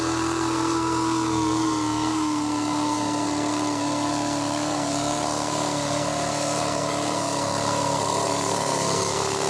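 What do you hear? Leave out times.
Off-road race engines at full throttle.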